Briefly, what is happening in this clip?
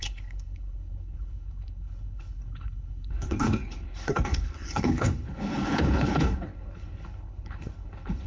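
Kitchen food-prep handling: sharp clicks and knocks of dishes and utensils.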